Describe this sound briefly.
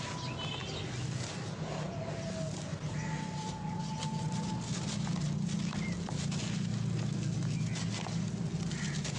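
Hands crumbling and rubbing a dry sand-cement cone into loose powder: continuous gritty rustling and crunching as dust and crumbs sift through the fingers, with a few sharp snaps as pieces break off.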